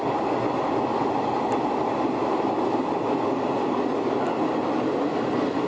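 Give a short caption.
Shin-Keisei 100-series electric train with nose-suspended traction motors running along the line, heard from inside the car: a steady growl of motor and gears over wheel-on-rail noise.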